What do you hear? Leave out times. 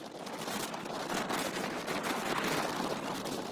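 Strong storm wind buffeting the microphone.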